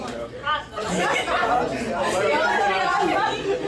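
Several people talking over one another at once. The chatter gets louder from about a second in.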